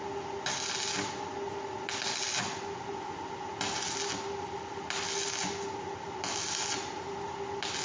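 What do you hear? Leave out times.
Electric arc welding in short tacks on the joints of a round wire grill grate.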